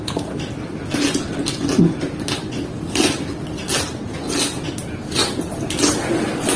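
Close-mouthed chewing of a mouthful of rice and lettuce: faint wet smacks, about one every two-thirds of a second.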